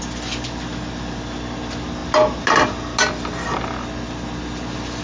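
Cookware being handled: three quick clinks and knocks of pans, about two to two and a half seconds in, the middle one a double knock with a brief ring.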